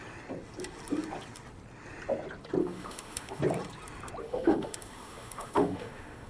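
Small waves slapping against an aluminum boat hull, irregular knocks about once a second over a steady wash of wind and water.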